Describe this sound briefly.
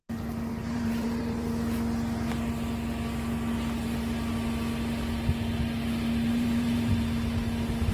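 Engine of a tilt-bed delivery truck carrying a shed, running steadily.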